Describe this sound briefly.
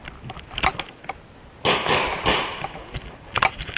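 Paintball markers firing in sharp pops, scattered through and sometimes in quick runs, with paintballs smacking into the wooden bunkers and props, interspersed with stretches of noisier movement.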